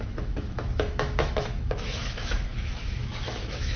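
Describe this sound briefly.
Bondo body filler being mixed on a mixing board: a hand tool scraping and smearing the filler in irregular short strokes, with light clicks and taps.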